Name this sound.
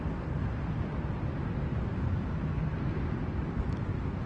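aircraft engine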